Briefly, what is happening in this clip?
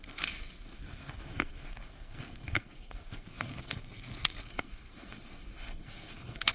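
A sled sliding fast down a snowy trail: a steady rushing scrape of the sled over snow with a low rumble underneath.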